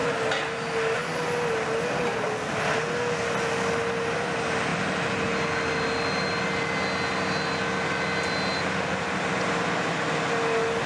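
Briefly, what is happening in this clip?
Caterpillar 340F UHD demolition excavator running.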